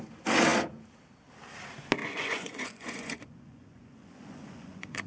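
Handling noises: rubbing and scraping with a few sharp clicks, and a short loud rush of noise about half a second in.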